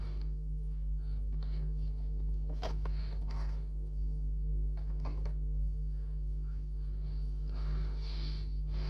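Plastic bags and packaging of a model kit being handled: scattered light clicks and rustles, with a longer rustle of plastic near the end, over a steady low electrical hum.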